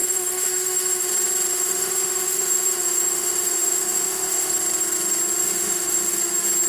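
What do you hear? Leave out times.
Diatone Blade 250 quadcopter's four brushless motors and propellers in flight, heard from the camera mounted on the craft: a loud, steady buzzing whine whose pitch wavers slightly as the throttle changes, with a thin constant high tone above it.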